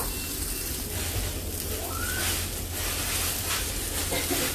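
Lard and salsa sizzling steadily under bean-topped picaditas on a hot griddle, with scattered small pops.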